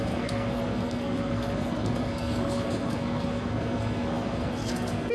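A steady low hum, with a few faint light clicks of a metal jewelry chain being worked loose by hand.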